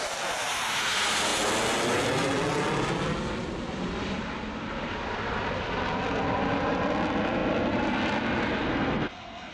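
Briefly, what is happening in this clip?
Eurofighter Typhoon jet engines at high power: loud jet noise swelling and fading as the fighter passes close by. It comes in three stretches.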